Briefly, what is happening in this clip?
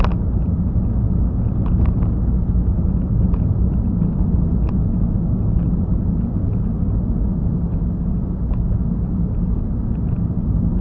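Steady low road and engine rumble inside a moving car's cabin, with a few brief sharp knocks or clicks scattered through it.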